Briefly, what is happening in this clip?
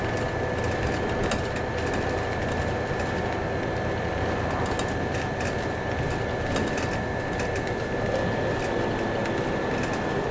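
Inside a moving Scania OmniCity single-deck bus: steady engine and road rumble with constant rattling and clicking from the interior fittings, and a thin steady whine.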